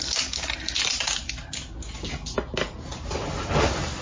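Hands handling washi tape rolls on a tabletop: a quick run of crinkling and crisp clicks in the first second or so, then scattered clicks and a soft rustle near the end.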